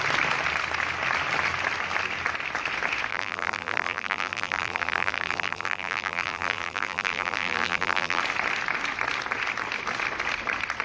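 A small crowd applauding, many hands clapping in a dense, steady patter.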